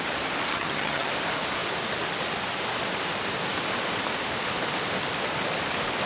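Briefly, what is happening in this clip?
Rain-swollen creek water pouring over a small concrete dam and jetting out of its flume.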